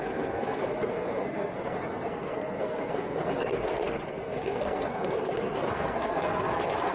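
A small motorcycle's engine running steadily as it is ridden along a dirt track, a rapid mechanical rattle that cuts in abruptly just after the start.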